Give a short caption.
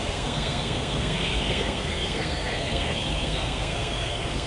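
Ducks calling over a marsh, with wind rumbling on the microphone.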